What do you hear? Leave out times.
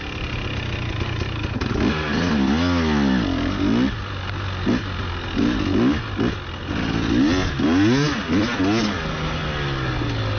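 Two-stroke KTM XC dirt bike on a trail ride, its engine revving up and down constantly as the throttle is opened and rolled off, with frequent sharp knocks and clatter.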